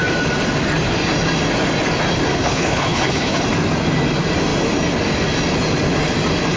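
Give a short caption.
Empty CSX coal hopper cars rolling past: a steady rumble and clatter of steel wheels on rail.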